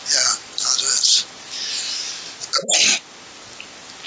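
A person sneezing once, sharply, about three seconds in, after a few short breathy hisses.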